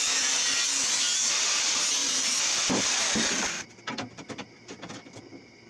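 Angle grinder with a cut-off wheel cutting through steel angle iron: a loud, steady grinding that stops just before three and a half seconds in. After it, a few light clicks and taps.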